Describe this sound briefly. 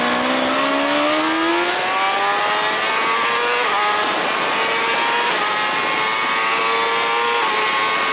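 BMW S1000RR's inline-four engine pulling hard on track, heard onboard with wind rush.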